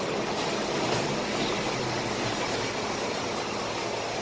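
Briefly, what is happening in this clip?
Cabin sound of a Scania K320IA articulated bus under way: steady engine and road rumble with a few rattling clicks.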